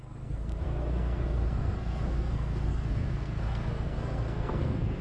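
Vehicle engine running steadily while moving, with wind noise on the microphone; it fades in over the first second.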